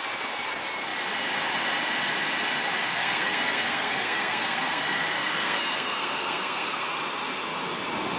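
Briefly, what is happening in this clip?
Jet engines of F/A-18 fighters running on a carrier flight deck: a steady rushing noise with high whining tones that slide up and down.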